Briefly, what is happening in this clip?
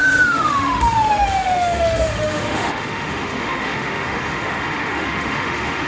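A siren wailing.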